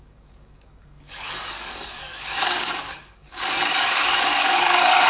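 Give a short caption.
Corded electric drill with a spade bit boring into a wooden board.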